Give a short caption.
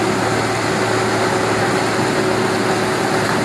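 Motorboat water taxi under way: its engine runs steadily under the rush of water against the hull.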